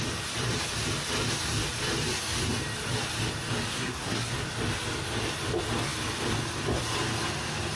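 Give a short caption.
Hot-water carpet extraction wand spraying and sucking water out of the carpet in back-and-forth strokes.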